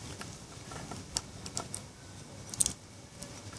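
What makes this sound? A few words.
clutch bell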